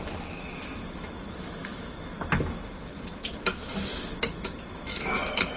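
Metal chopsticks clicking and tapping against a plate as a bite is put together, with a soft thump about two and a half seconds in.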